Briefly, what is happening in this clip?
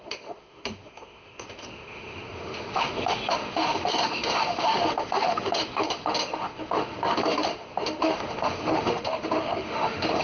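A wooden spatula stirring and scraping a thick cornflour mixture in a steel pan, with many quick knocks and clatters against the pan.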